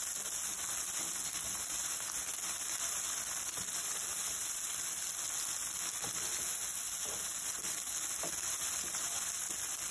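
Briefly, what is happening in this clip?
Chopped onions and cumin seeds sizzling steadily in hot oil in a nonstick frying pan as they fry toward golden, with occasional soft scrapes and taps of a wooden spoon stirring them.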